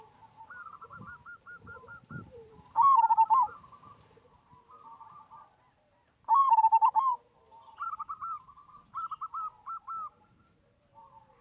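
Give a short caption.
Zebra dove (perkutut) cooing.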